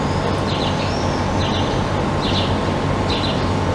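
A small bird repeating a short, high chirping call over and over, a little under twice a second, over a steady low background hum.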